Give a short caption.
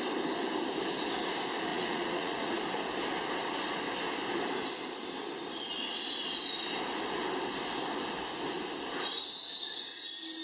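New York City Subway R62A train rolling into an underground station.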